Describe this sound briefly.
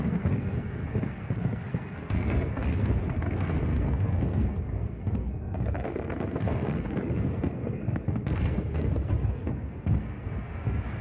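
Aerial fireworks display.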